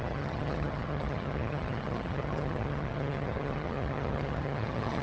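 Steady rushing of turbulent river water in the tailwater below an open dam spillway.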